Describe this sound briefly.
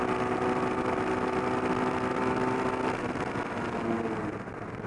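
Austin Healey Sprite's BMC A-series four-cylinder engine pulling hard under racing load, heard from inside the cabin.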